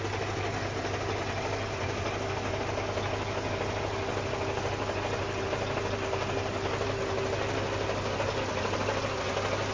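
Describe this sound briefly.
Scania R 420 truck's straight-six diesel engine idling steadily.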